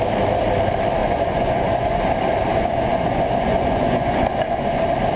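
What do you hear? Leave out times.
Steady rolling and wind noise of a bicycle riding along a paved bridge bike path, with a hum of road traffic alongside.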